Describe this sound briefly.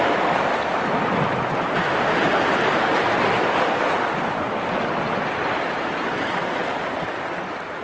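Lake Erie waves washing and splashing over a flat rocky shoreline shelf, the water noise rising and falling in slow surges.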